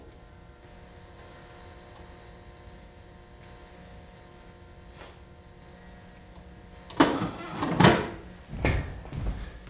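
A faint steady hum of several fixed pitches, then close handling noise near the end: a run of loud knocks, bumps and scrapes as the camera is handled and an infrared thermometer is brought up to it.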